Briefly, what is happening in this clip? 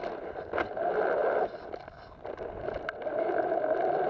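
RC car's drivetrain and tyres running over gravel.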